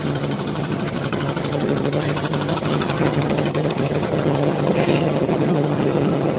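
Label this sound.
escalator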